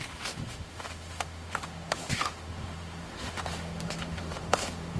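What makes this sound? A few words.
bowl stirring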